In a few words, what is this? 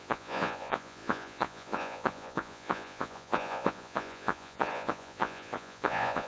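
footsteps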